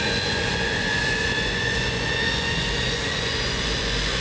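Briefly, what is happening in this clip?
Delfin L-29's Motorlet M-701 turbojet spooling up on engine start.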